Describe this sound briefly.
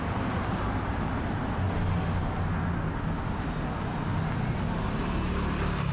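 Street traffic.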